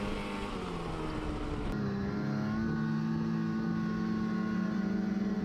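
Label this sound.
snowmobile engine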